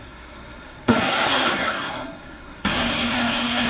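Electric food processor pulsing a thick pimento cheese mixture of shredded cheddar, mayonnaise and sour cream. The motor kicks on about a second in, then winds down. It kicks on again near three seconds, runs steadily for about a second, and starts winding down at the end.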